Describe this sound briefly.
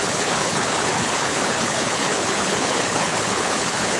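Mountain creek water rushing steadily over boulders and cobbles: a constant, even hiss of tumbling water.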